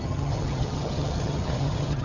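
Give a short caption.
Skewered grilled eels being dipped into a pot of thick sauce, with liquid dripping and several sharp clicks of metal skewers, over a steady low kitchen rumble.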